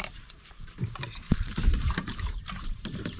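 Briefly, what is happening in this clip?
Metal cooking pots being handled by hand, with scattered knocks and clinks.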